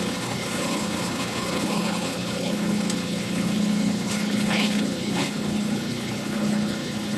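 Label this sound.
machine hum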